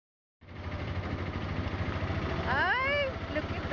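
Vehicle engine idling with a steady low rumble that begins about half a second in. Near the three-second mark a short high-pitched cry rises and then falls.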